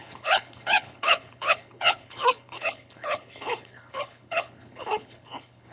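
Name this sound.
puppy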